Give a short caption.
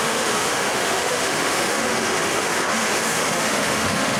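Ski boat engine running at slalom speed, with the rushing hiss of the wake and a slalom skier's spray.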